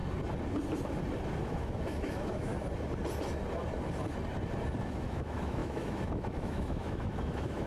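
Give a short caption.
Passenger train running on the rails, a steady rumble with many wheel clicks over the track.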